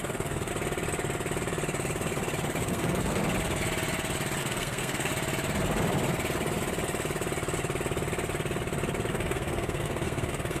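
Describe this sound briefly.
Engine of a small wooden fishing boat (bangka) running steadily at speed, over a steady rushing hiss of water and wind.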